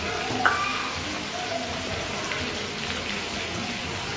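Cleaver knocking on a wooden chopping board as red chilies are sliced, one sharp knock about a second in and a few fainter ones after, over a steady hiss.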